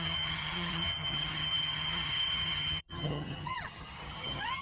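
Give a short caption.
Electric orbital sander running steadily against a fibreglass boat hull, rubbing down the gel coat: a high steady whine over a low hum.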